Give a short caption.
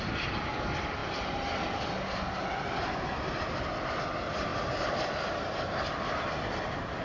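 Alpha Jet's twin turbofan engines on landing approach: a steady rush of jet noise with a faint whine.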